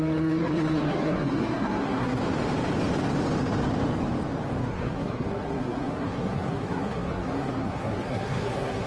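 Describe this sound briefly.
Downtown city street traffic.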